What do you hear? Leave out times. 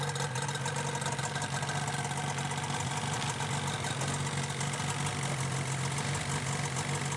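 Yamaha R1-Z's 250 cc two-stroke parallel-twin engine idling through its stock twin silencers.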